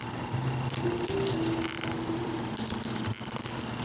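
Fingertips gripping and starting to peel adhesive tape off the LCD panel's video cable connector: scattered small clicks and scratchy crackles of the tape lifting, with a cluster of quick clicks near the end.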